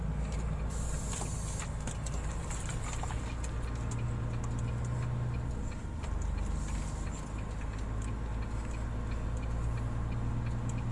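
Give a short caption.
Truck's diesel engine heard from inside the cab, running at low speed, its note shifting up and down a few times.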